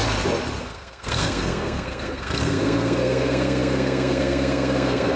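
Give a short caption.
1938 Indian Four's air-cooled inline four-cylinder engine running at idle after a warm kick start.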